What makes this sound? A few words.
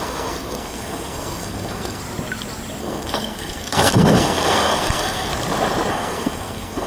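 splash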